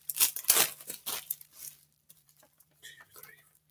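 Wrapping crinkling and rustling in a run of irregular crackles through the first two seconds as a package is unwrapped by hand, then quieter handling.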